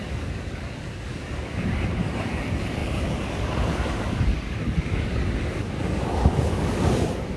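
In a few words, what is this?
ocean waves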